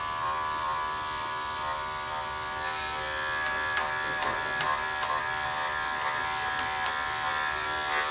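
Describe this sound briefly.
Electric dog-grooming clippers running with a steady buzz as they shave a matted coat down close to the skin.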